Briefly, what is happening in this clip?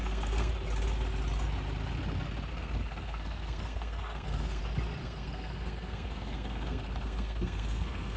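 John Deere 5050D tractor engine running.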